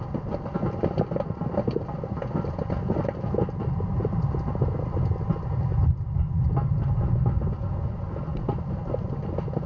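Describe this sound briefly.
Violent tornadic wind and heavy rain buffeting a storm-chasing vehicle, heard from inside the cabin: a constant deep, rumbling rush with many sharp clicks and knocks from rain and debris striking the windshield and body.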